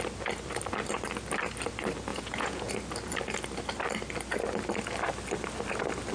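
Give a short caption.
Close-miked chewing of soft, sticky cinnamon-flavoured chigiri mochi: wet mouth sounds and many small clicks at an irregular pace.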